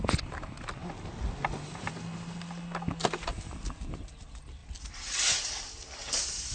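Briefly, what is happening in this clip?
Knocks and clunks of a vehicle door being handled, over the low hum of the vehicle.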